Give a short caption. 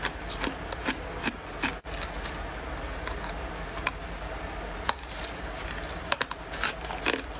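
Freezer frost being chewed close to the microphone: dense, irregular crunching of ice that goes on without a break.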